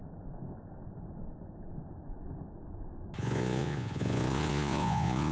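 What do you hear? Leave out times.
Motorcycle engines revving and running, with tyres scraping as the bikes are slid around a paved lot. The pitch climbs and drops with the throttle.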